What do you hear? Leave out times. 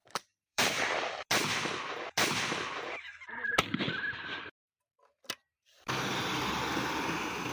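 A few light clicks as a double-barrel shotgun is loaded.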